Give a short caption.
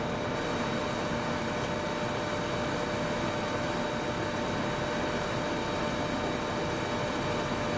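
Potato handling machinery running steadily: the Brettmeister K6 potato transfer trailer's conveyors and air-separation blower.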